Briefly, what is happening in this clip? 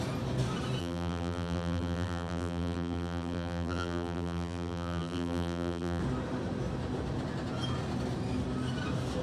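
Freight train's tank and hopper cars rolling slowly through a road crossing: a steady rumble with irregular clicks of the wheels over the rail joints.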